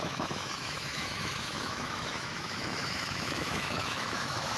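Steady rush of wind and engine noise from a motorcycle underway, swelling slightly near the end.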